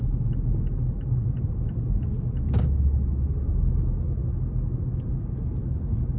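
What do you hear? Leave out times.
Road noise heard from inside a moving car: a steady low rumble of engine and tyres.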